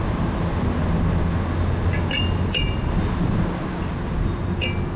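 A metal ring clinking against the metal bearing housing of a Hale pump as it is set in and lined up with its notch. There are a few light metallic clinks with a short ring, the loudest about two and a half seconds in, over a steady low hum.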